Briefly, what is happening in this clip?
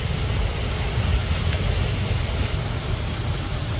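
Steady outdoor background noise: a low rumble, with a few faint clicks.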